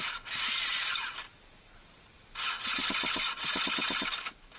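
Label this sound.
motorcycle engine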